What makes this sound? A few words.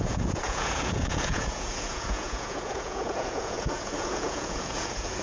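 wind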